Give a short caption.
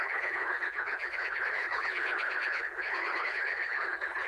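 Marsh frogs (grenouille rieuse, Pelophylax ridibundus) calling in a loud, continuous chorus, their laughing call cascades overlapping without a break.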